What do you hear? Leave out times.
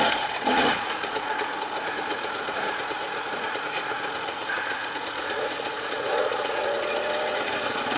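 Dirt bike engines running at low speed, with repeated short blips of the throttle that rise and fall in pitch.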